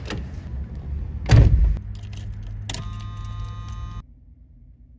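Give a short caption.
Keys jangling and clicking in the steering-column ignition of a 1979 Camaro Z28, over the low rumble of the car.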